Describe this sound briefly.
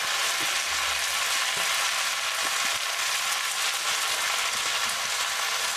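Fresh mustard greens hitting hot oil in a wok and frying.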